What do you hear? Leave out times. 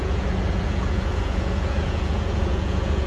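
Interior ride noise of a Dubai Metro train.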